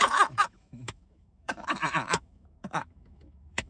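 A man's voice trailing off, then short bursts of men's laughter separated by pauses.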